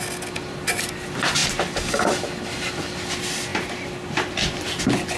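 Pencil scratching short lines on wood along a steel combination square, with a few light knocks as the square is shifted and set against the workpiece.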